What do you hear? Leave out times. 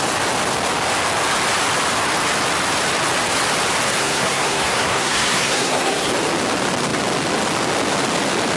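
Steady rushing noise aboard a tour helicopter in flight: wind and helicopter noise, even and loud, with no separate beat from the rotor.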